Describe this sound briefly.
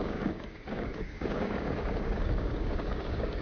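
Wind buffeting the microphone over the rumble and rattle of an electric mountain bike riding fast down a dirt trail, with brief knocks as it hits bumps.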